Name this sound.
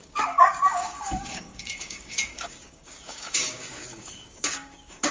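dog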